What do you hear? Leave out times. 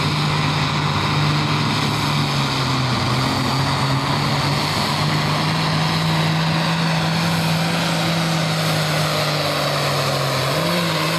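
Ford diesel pulling tractor running hard under load as it drags a weight sled.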